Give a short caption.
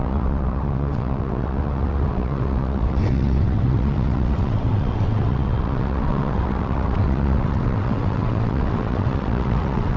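Steady city street traffic.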